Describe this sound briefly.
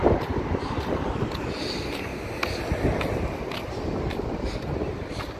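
Wind blowing on the microphone, with the noise of light road traffic passing on the new road.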